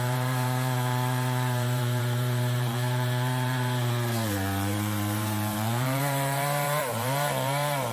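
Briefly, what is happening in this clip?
Chinese-made two-stroke chainsaw cutting into mahogany wood.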